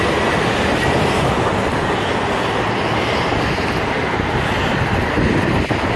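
Steady rushing wind noise on the microphone over a low rumble of street traffic.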